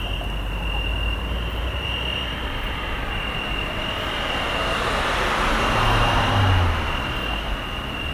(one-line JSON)
{"title": "Bikeway close to Vienna International Centre, Subway - Crickets in Vienna (excerpt, schuettelgrat)", "date": "2004-08-22 23:00:00", "description": "Crickets, traffic noise, bicycles, siren, recorded at night. Part of \"Grillen in Wien\" (\"Crickets in Vienna\")", "latitude": "48.23", "longitude": "16.41", "altitude": "159", "timezone": "Europe/Vienna"}